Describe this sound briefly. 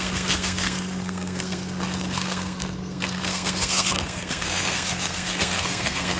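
Motorboat engine running steadily: a low, even hum under a broad rushing noise, growing slightly louder.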